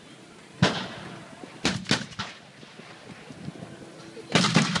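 Civil War field cannons firing in a reenacted artillery bombardment: a single report about a second in, two more close together around two seconds, then a quick cluster of three near the end.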